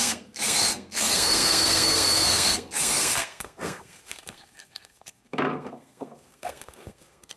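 Cordless drill running in several bursts, its motor whine rising and then holding steady, the longest burst about a second and a half, as a countersink pilot bit bores into the wooden skirt. The drill stops before the halfway mark, leaving only light handling clicks and taps.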